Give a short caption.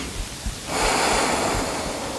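A woman breathing slowly and deeply in and out through the nose: four long, faint breaths with pauses between them.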